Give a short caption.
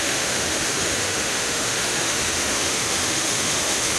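Water pouring steadily over the concrete weirs of a fish ladder, a constant, even rush of splashing.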